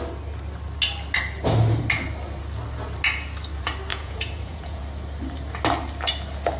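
Breadcrumb-coated egg balls being dropped one by one into hot oil, frying with a light sizzle and scattered pops and crackles.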